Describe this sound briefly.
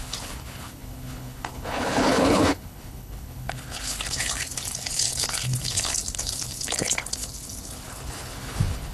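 Milk poured into a glass bowl of flour, cocoa and melted chocolate.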